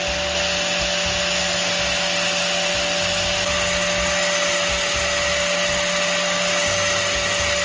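Electric power tool running steadily with a constant motor whine and grinding hiss, used for sharpening a drill bit; it cuts off abruptly near the end.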